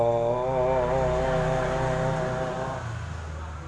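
A man singing unaccompanied, holding one long wavering note for about three seconds before it fades away.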